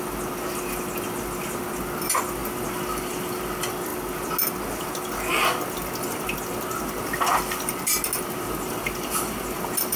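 A metal spoon beating eggs in a glass bowl: scattered clinks and taps of the spoon against the glass, about seven in all, over a steady low hum.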